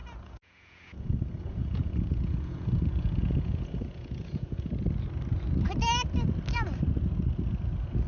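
Wind buffeting the microphone: an irregular, gusty low rumble, with a child's short, high, wavering call about five and a half seconds in.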